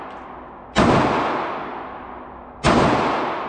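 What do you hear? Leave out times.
Pistol fired slowly at an indoor range.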